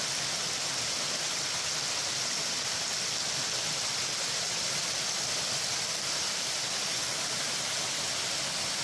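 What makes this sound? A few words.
waterfall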